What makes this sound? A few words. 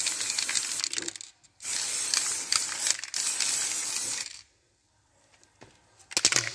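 spray paint can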